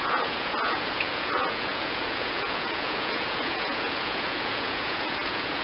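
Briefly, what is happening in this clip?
Heavy rain falling steadily on garden foliage and water.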